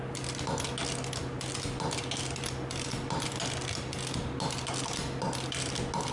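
Ratchet of a torque wrench clicking in quick runs of light metallic clicks as it is worked back and forth, torquing a wheel's lug nuts.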